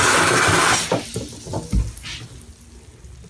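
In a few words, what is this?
running water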